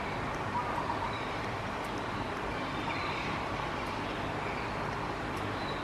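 Steady background ambience with a low hum and hiss, a few faint high chirps and small clicks over it; it cuts off suddenly near the end.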